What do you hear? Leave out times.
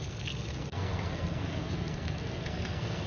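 Mini martabak telur (lumpia-wrapper parcels) deep-frying in a wok of oil: a steady sizzle with many small crackles, over a steady low hum.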